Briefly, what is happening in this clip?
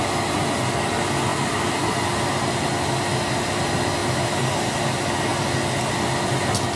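A vacuum cleaner running steadily, its hose nozzle hissing as it sucks dirt off a vacuum brush roll's end cap and the machine's base. The air noise changes several times as the nozzle is moved over and against the parts.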